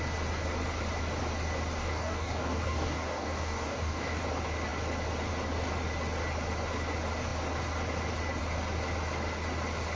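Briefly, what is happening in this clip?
Borewell drilling rig running steadily: a loud, unchanging engine and compressor drone with a strong low hum and a thin high whine.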